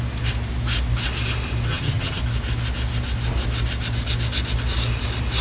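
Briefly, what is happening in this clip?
Orange marker strokes rubbing faintly on paper.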